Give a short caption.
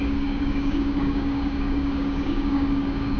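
Running sound heard inside the motor car MoHa E217-1 of a JR East E217 series train, which has MT68 traction motors and a Mitsubishi IGBT inverter. There is a steady low motor hum over the constant rumble of wheels on rail.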